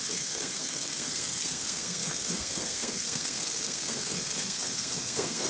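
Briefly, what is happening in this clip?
Garden hose spraying water onto a car's windshield and hood.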